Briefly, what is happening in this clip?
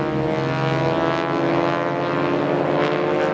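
Engines of several propeller-driven aerobatic airplanes flying a formation display overhead, droning together. Their pitch rises and falls as the planes loop and pass.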